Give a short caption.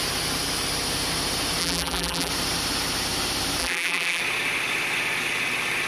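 Band sawmill running, its blade cutting through a large teak log: steady loud machine noise with a high whine.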